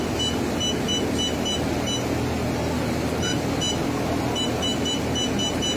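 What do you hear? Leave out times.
Laser welder's touchscreen beeping at each key press as a password is typed on its on-screen keypad: short high beeps in quick runs.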